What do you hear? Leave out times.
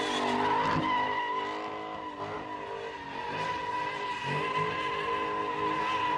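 A Dodge Charger doing donuts: engine revving up and down under a steady, high tyre squeal.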